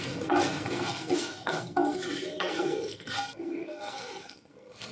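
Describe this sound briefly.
A wooden spatula scrapes and knocks as it stirs whole spices around a dry non-stick kadai while they dry-roast, with the seeds rattling against the pan.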